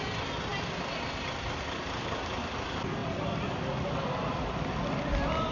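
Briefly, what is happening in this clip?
Large coach bus idling, a steady low engine noise under scattered voices of people gathered around it.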